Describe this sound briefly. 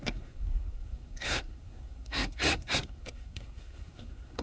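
Milwaukee cordless drill/driver with a right-angle adapter run in short, grating bursts, a dozen or so in three clusters, driving screws. A steady low rumble lies underneath.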